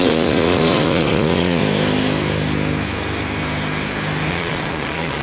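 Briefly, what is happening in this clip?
Road traffic.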